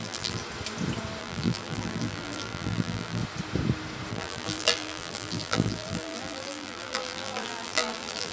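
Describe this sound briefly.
Chopped red onion sizzling and crackling in hot oil in a stainless steel pot, while a wooden spatula stirs it against the pot.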